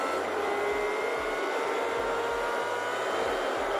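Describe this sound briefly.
Semi truck's engine heard from inside the cab while accelerating through the gears.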